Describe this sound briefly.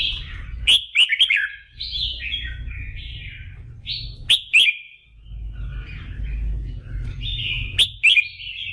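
Red-whiskered bulbul singing.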